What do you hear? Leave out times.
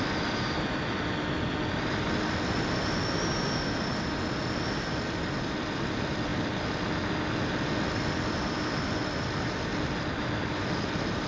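Onboard sound of an FPV model plane in flight: steady rushing airflow over the airframe, with the motor and propeller whining at a high pitch that drifts slightly with throttle.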